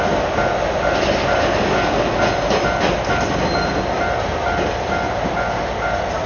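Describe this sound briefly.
485-series 'Resort Express Yu' carriages moved by a DE10 diesel locomotive rolling slowly past, with steady wheel rumble and clatter. A Japanese level crossing warning bell rings in an even, repeating pulse over the train noise.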